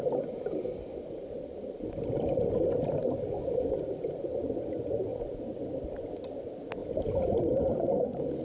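Scuba diver's exhaled bubbles gurgling and rumbling from the regulator, recorded underwater. It swells three times, a few seconds apart, with each breath out.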